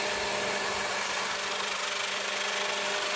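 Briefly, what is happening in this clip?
Traxxas X-Maxx RC truck's electric motor and drivetrain whining steadily at high speed as its thin metal disc wheels spin against the ice, with a loud hissing scrape from the discs on the ice.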